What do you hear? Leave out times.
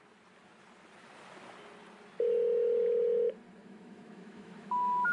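Telephone signal tones.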